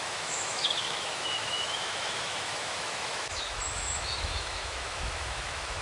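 A steady outdoor rushing noise, with two or three brief high whistled chirps in the first half and a low rumble from about three seconds in until near the end.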